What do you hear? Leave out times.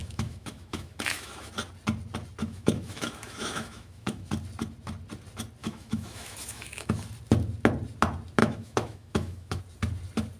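Wooden pestle crushing and grinding powdery gym chalk in a bowl.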